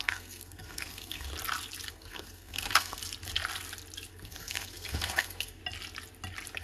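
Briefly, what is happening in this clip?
A hand squishing and kneading raw chicken pieces in a wet marinade of masala powder and beaten egg: faint, irregular wet squelches and smacks.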